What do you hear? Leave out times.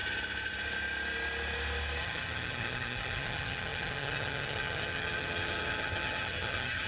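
Air-cooled 1200cc Volkswagen flat-four of a Formula Vee racing car at full throttle, heard from onboard.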